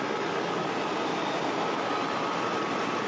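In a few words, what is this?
train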